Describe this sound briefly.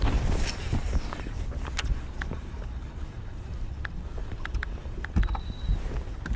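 Baitcasting reel being cranked as a swim jig is retrieved, with scattered small clicks and knocks from handling the rod and reel. A low rumble of wind on the microphone runs underneath.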